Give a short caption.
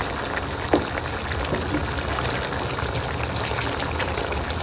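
Chicken curry gravy simmering hard in a metal pan.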